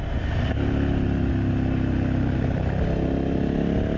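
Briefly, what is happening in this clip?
KTM 1290 Super Adventure S's V-twin engine running through a Remus 8 exhaust while riding. Its pitch climbs and falls with the throttle.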